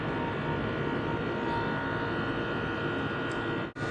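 Central air conditioning system running steadily while being charged with refrigerant: an even mechanical hum with a steady high whine.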